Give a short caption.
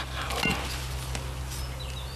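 Knife cutting into a green hazel stick as a point is whittled onto it.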